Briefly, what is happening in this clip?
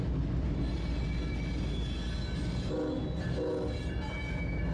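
Train rumbling past, with a high thin squeal of wheel flanges on the curve.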